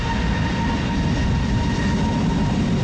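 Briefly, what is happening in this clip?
Embraer E195-E2's Pratt & Whitney PW1900G geared turbofans at takeoff thrust through the takeoff roll.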